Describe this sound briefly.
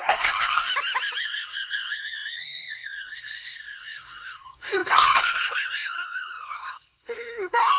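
A man in a helpless fit of laughter: long runs of high-pitched laughing with a rapidly wavering pitch, broken by short pauses for breath.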